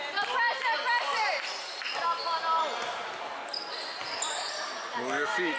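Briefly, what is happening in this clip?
Live basketball game sound in a gym: the ball bouncing on the hardwood court, sneakers squeaking, and indistinct calls from players and spectators, echoing in the hall.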